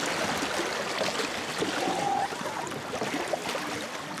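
River water rushing and splashing over a shallow rapid around inflatable canoes, with paddles dipping into the water.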